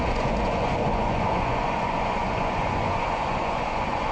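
Steady road noise inside a car at highway speed on a wet road in the rain: tyres on wet pavement and the running engine, with no breaks or changes.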